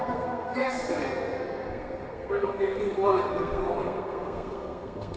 Cannaregio, Venice, Itálie - Campo San Marcuola
Liturgy in the San Marcuola on Easter and accordeonist in front of the Church
Venezia, Italy